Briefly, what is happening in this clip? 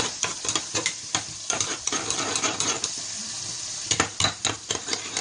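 A metal spoon stirring and clinking against a small ceramic bowl, mixing a thick mayonnaise sauce.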